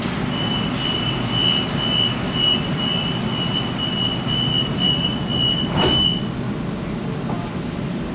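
Sydney Trains Waratah passenger doors closing: a rapid string of high warning beeps for about six seconds, then the doors shut with a thud about five and a half seconds in, over the stationary train's steady low hum.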